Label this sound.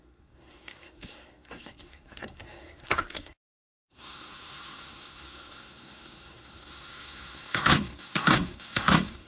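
slime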